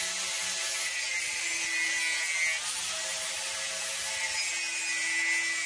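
Electric angle grinder running against the welded joints of a square steel tube frame, a continuous harsh grinding hiss with the motor note shifting as the disc bears on the metal.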